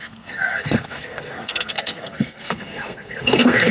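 Hand ratchet wrench clicking in short quick runs, with sharp metal clicks of tools at work on bolts in a car engine bay.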